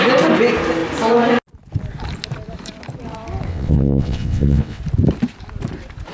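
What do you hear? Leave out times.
Several people talking at once in a room; after a sudden cut, wind gusting on the microphone in uneven low surges, with footsteps on a wooden boardwalk.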